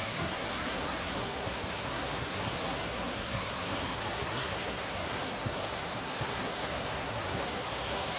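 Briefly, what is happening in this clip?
Steady wind blowing across the phone's microphone, an even rushing hiss without a break.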